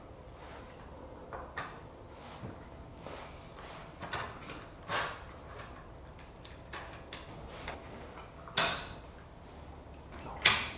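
Scattered clicks and knocks of plastic castor fittings and a lightweight aluminium chair frame being pushed together and handled, with two sharper knocks near the end.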